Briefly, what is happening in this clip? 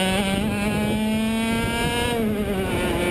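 IAME 125cc two-stroke kart engine at full racing revs, its pitch climbing under acceleration.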